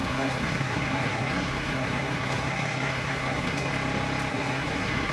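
Steady drone of a running motor, an even hum with several low tones that does not change. A single small knock comes right at the start.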